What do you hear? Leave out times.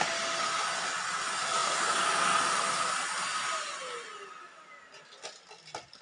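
Deerma DX700 corded stick vacuum running with a steady whine as its swivel floor brush is pushed along.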